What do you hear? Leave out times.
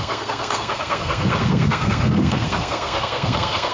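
Wind buffeting the microphone in irregular low thumps, over a steady distant rumble that grows slowly louder as a steam tank locomotive approaches unseen.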